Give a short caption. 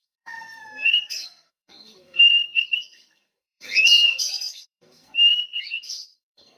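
Sooty-headed bulbul (kutilang) singing: short whistled chirps follow one another steadily.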